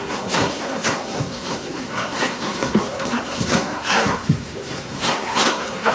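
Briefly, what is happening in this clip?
Two dogs play-wrestling, breathing hard and scuffling at each other in a quick, irregular run of short sounds.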